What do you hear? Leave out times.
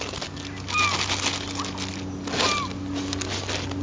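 Plastic freezer bags crinkling and rustling as they are handled with rubber-coated gloves.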